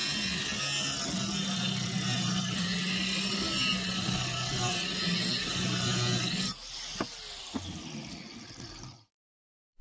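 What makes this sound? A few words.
angle grinder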